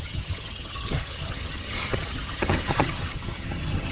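Mountain bike rolling down a dirt trail: a low tyre rumble with clicks and rattles from the bike over bumps, getting busier and louder from about two seconds in.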